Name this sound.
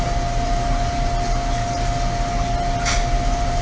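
background hum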